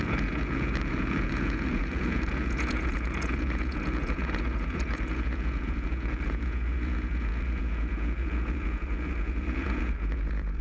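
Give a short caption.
Snowmobile engine pulling away and running at steady speed over bare lake ice.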